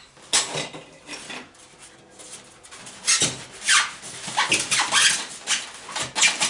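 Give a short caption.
Metal vise clamps and packed hardware being pulled from a foam packing insert in a cardboard box: an irregular run of knocks, clinks and scrapes.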